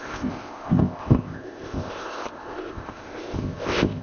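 Climbing noise: gloved hands and clothing scraping and brushing against tree bark, with irregular knocks and rustles close to the camera and a louder scrape near the end.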